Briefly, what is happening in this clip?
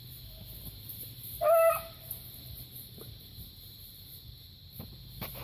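A beagle barking while trailing rabbit scent.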